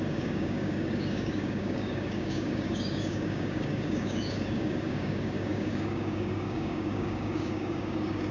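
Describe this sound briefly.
A vehicle engine idling steadily, a low hum made of several constant tones.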